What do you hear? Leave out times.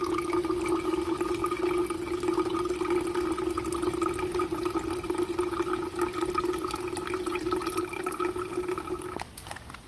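Water running in a thin stream at a water bottle being filled with stream water, making a steady tone.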